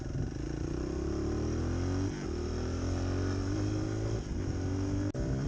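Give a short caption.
Honda CRF100F dirt bike's single-cylinder four-stroke engine running hard under the rider, its revs climbing and dropping back as it accelerates through the gears.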